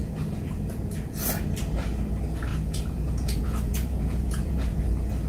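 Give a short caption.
Ramen noodles being slurped and chewed, with a few longer slurps among many small mouth and chopstick clicks against metal bowls, over a steady low hum.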